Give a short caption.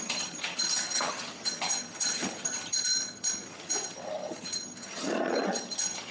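Amazon parrot climbing on a hanging metal ring toy, the rings and small bell clinking and rattling throughout. About five short, soft calls from the parrot come between the clinks.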